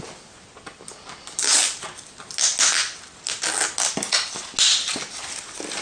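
Board-game components being handled and moved aside: cardboard and plastic rustling and scraping in uneven bursts, with a sharp knock about four and a half seconds in.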